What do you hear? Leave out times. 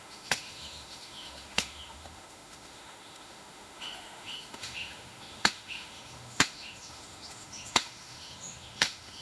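A blade chopping into a wooden pole.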